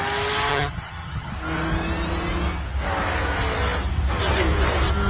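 Race car engines passing one after another, each pass dropping in pitch as it goes by, over a steady low rumble of engines.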